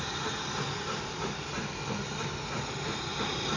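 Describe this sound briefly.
Steam tank locomotive and its train drawing closer and passing, with a steady hiss of steam and wheels clicking over the rail joints.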